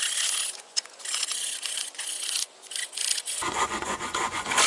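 Rope being pulled tight around wooden poles while a lashing is tied, rasping against the wood in several long strokes, the last one the loudest.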